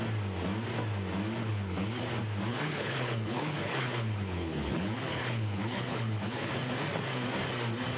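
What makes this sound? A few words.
car engine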